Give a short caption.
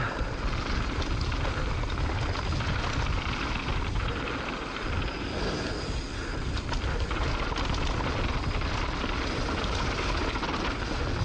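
Riding noise of a mountain bike descending a dry dirt singletrack at speed: a steady rush of wind on the action camera's microphone and tyres rolling over dirt, with scattered short knocks from bumps.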